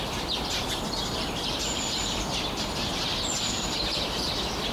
대한민국 서울특별시 서초구 잠원동 85 - Sinbanpo Apt, A Flock of Birds
Sinbanpo Apt, a flock of birds making noise
신반포아파트, 나무 위의 새떼들